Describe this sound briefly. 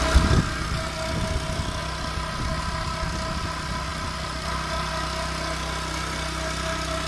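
Small engine of an engine-driven 320-litre portable concrete mixer running steadily at idle, with a steady hum.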